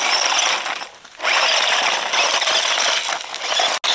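Battery-powered off-road remote-control truck running over gravel, its electric motor whirring with the tyres, with a short pause about a second in and an abrupt stop near the end.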